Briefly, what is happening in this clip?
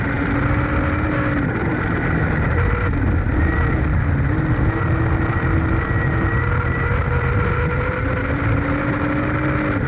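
Dirt-track race car's engine at racing speed, heard from inside the cockpit. It is loud and continuous.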